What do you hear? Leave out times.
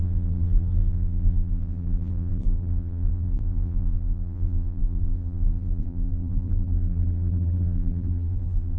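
Car driving on city streets: a steady low engine hum whose pitch shifts several times as the car changes speed, over a continuous rumble of road and tyre noise.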